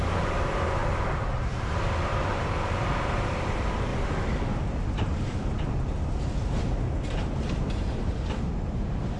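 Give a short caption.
Car driving over snowy streets, heard from inside the cabin: a steady low rumble of tyres and engine.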